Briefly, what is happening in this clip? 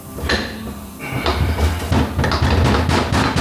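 Allis-Chalmers loader hydraulic cylinder's rod and piston being worked out of the barrel by hand. A couple of separate metal knocks come first.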